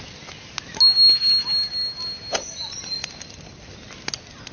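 A sharp metallic clink about a second in, then a single high ringing tone that fades in pulses over about two and a half seconds, like struck metal cookware, with a few lighter clicks around it.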